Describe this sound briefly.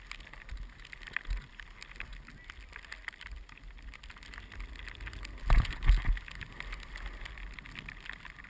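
Skis or snowboard sliding and carving down a snow slope, heard through a helmet-mounted camera.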